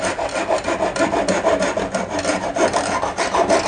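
A bare hacksaw blade, held in the hand, sawing off wooden golf tees flush with the cabinet panel in quick, even back-and-forth strokes.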